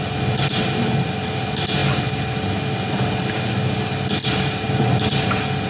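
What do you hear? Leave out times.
Computer keyboard typing in short runs, with scattered single clicks between them, over a faint steady hum.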